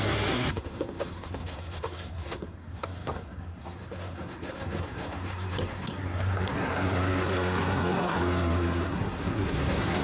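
A small paintbrush rubbing and dabbing dye onto a scooter's textured plastic body panel, with scattered light clicks. A low steady hum swells in the background in the second half.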